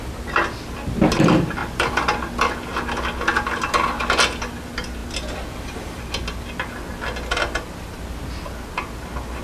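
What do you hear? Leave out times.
Scattered metal clicks and knocks as the cast table of a DeWalt 788 scroll saw is fitted back onto its trunion.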